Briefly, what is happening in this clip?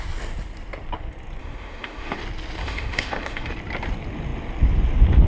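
Wind buffeting the microphone and tyre noise of a mountain bike coasting fast downhill on asphalt.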